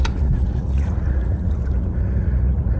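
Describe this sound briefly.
Steady low rumble of wind and water around a fishing boat, with scattered sharp knocks of gear being handled.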